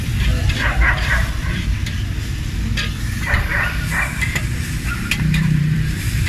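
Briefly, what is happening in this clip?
Two metal spatulas scraping and clacking on a flat steel griddle as diced arrachera and chorizo are chopped and mixed, in quick irregular strokes, with the meat sizzling. A low steady rumble runs underneath.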